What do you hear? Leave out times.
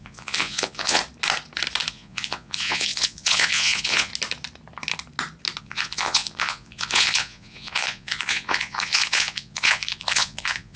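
Crinkly plastic snack wrapper around a chocolate-coated marshmallow biscuit being squeezed and crumpled in the hands: a dense, irregular run of crackles and rustles.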